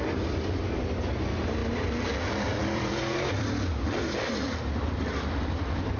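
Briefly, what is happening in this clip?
Several dirt late model race cars with 602 crate V8 engines running around the track in a continuous rumble.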